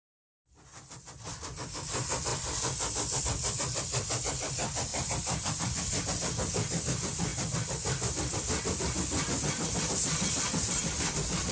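A model railway train running along layout track: a steady rumble of motor and wheels with a rapid, even clatter. It fades in just after a moment of silence at the start.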